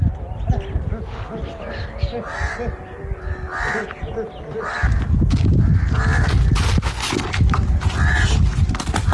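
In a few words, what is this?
bird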